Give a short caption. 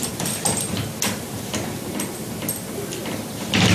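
A small dog climbing a wooden-framed mesh baby gate: claws scrabbling and the gate rattling in a run of light clicks.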